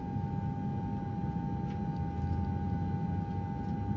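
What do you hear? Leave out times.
Airliner cabin noise in flight.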